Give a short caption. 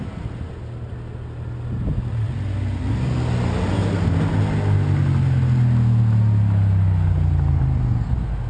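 A motor vehicle driving past.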